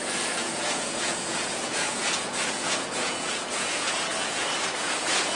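Surface-mount PCB assembly line machinery running: a steady high hiss with a quick, irregular run of clicks, busiest around the middle.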